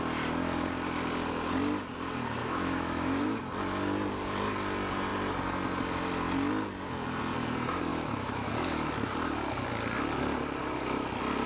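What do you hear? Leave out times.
Suzuki DR-Z400SM's single-cylinder four-stroke engine running while riding, its pitch rising and falling as the throttle is opened and closed.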